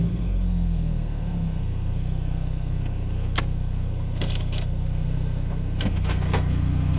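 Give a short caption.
Chevy S10 pickup's engine heard from inside the cab, revving up and down as the truck is driven hard in the snow.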